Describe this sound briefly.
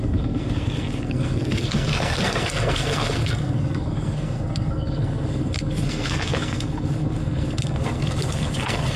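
Boat engine running steadily at low speed, a low even hum.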